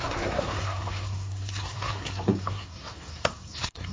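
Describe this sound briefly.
Small wooden rowing boat moving through a canal.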